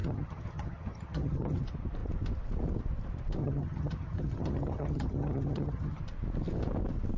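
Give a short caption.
Wind buffeting the camera microphone on the open deck of a moving river cruise boat.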